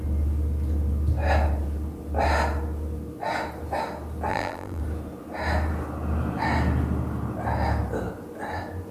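A man's short, forceful breaths, about a dozen of them at an uneven pace, in time with his movements. A low steady hum runs underneath and stops near the end.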